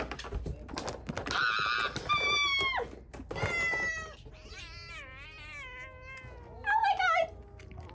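Tabby house cat meowing: a few short calls falling in pitch, then one long wavering meow.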